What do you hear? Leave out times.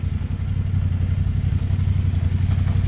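Adventure motorcycle engines running.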